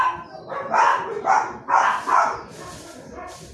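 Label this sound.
dog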